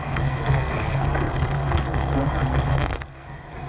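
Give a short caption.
Steady rush of wind over the microphone of a camera on a racing bicycle at speed, mixed with a constant low hum from the tyres and drivetrain.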